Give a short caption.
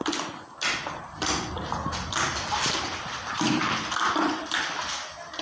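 Plaster of Paris and Home Charm wall filler being stirred by hand in a plastic bucket: irregular taps and knocks against the bucket's sides, with scraping in between.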